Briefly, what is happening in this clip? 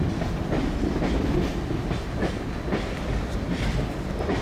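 Tram rolling on rails.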